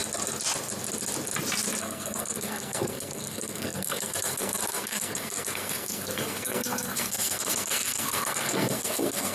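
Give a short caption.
Gerbil drinking from the metal spout of a cage water bottle: rapid, fine clicking in quick runs as its tongue and teeth work the spout.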